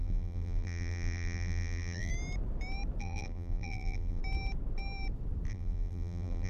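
Paragliding variometer sounding over a heavy rush of wind on the microphone: a short buzzing tone, then a beep rising in pitch and a run of short beeps a little under two a second, the vario's climb tone for lift. Another buzz near the end leads into a further rising beep.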